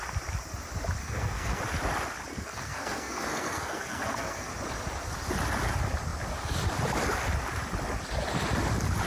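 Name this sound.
lake waves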